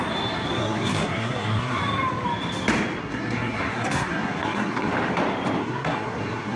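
Mini-bowling ball rolling down the lane and striking the pins, with a run of sharp knocks and clatters, the loudest about two and a half seconds in, over the hubbub of voices in a bowling arcade.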